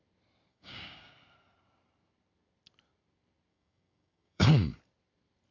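A man sighs heavily into a close studio microphone about half a second in. Near the end comes a short, loud throat sound like a cough.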